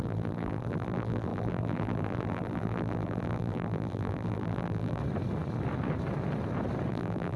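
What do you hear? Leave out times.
Steady wind rush on the microphone of a moving motorcycle, with the motorcycle's engine running underneath.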